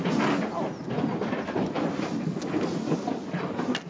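Pigs packed in a metal livestock trailer, grunting and jostling, with the trailer's panels and floor rattling. There is a louder burst about half a second in and a sharp click near the end.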